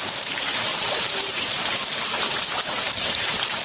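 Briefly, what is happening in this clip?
Heavy rain falling steadily into standing floodwater and onto a wet concrete slab, a dense, even hiss of splashing drops.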